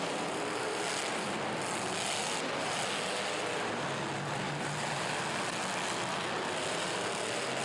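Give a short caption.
A pack of demolition derby car engines running hard and revving together, a loud continuous din.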